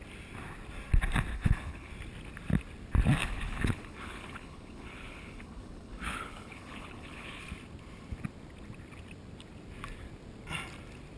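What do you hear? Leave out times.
Surfboard being paddled through ocean water: hands stroking and splashing close to the board.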